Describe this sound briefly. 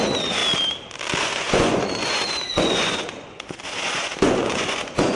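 A 100-shot 0.8-inch fireworks cake firing a rapid, continuous string of shots and bursts, starting suddenly.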